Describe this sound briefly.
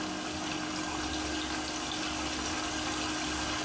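Recording of a flowing stream played back from a CD: a steady rush of running water, with a faint steady hum underneath.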